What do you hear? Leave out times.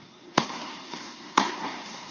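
Tennis ball struck and bouncing in a rally.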